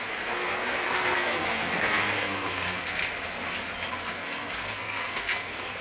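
Scissors cutting through a paper pattern along a drawn line: a soft, steady rasp of the blades through the paper, with a few sharper snips in the second half.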